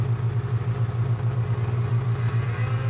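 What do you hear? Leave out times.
Snowmobile engines: one runs with a steady low drone while another revs up and down briefly.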